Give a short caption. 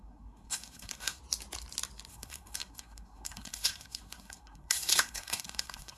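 A basketball trading-card pack's wrapper being torn open and crinkled by hand.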